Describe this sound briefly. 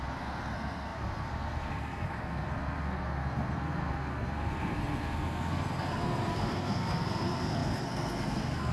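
Loaded dump truck's diesel engine running steadily under load as it drives out of a shallow river onto gravel, over the rush of the river water.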